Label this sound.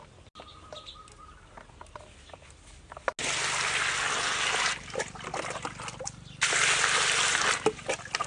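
pouring water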